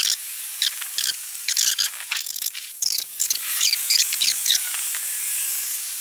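Outdoor street sound from a walk, sped up twelvefold, so it becomes a steady high hiss full of quick, irregular high-pitched chirps and chittering.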